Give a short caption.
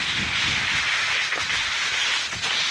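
Steady rushing hiss of skis sliding over corn snow and wind on the microphone, with uneven low gusts buffeting throughout.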